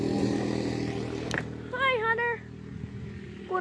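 ATV (four-wheeler) engine running at idle, with a click about one and a half seconds in; the engine sound drops quieter a little before three seconds in.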